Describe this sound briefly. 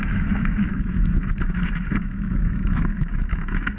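Mountain bike riding over a bumpy dirt trail, picked up by a bike-mounted camera: a steady rumble of tyres and wind with many small knocks and rattles as the bike hits bumps.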